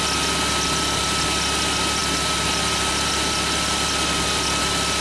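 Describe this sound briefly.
Jeep engine held at about 2,000 RPM, driving its belt-driven onboard air compressor.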